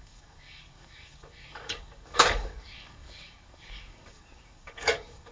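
Wooden blocks knocking against a metal sawmill track as they are wedged in under its feet: a light tap, then two sharp clunks about two and a half seconds apart, the second with a short ring.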